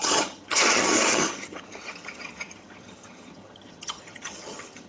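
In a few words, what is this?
eating noodles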